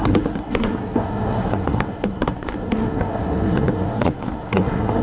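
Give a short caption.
Large aerial fireworks display: shells bursting overhead in quick, irregular succession. Many sharp bangs sound over a continuous low rumble.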